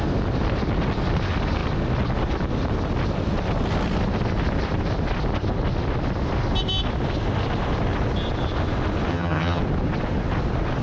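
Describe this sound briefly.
Wind buffeting the microphone over the steady running of a Yamaha sport motorcycle's engine and tyres at highway speed.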